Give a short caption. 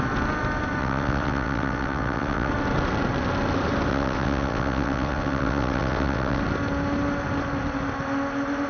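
Walkera Scout X4 quadcopter's electric motors and propellers humming steadily in flight, as picked up close by its onboard camera, the pitch wavering slightly as the motors adjust.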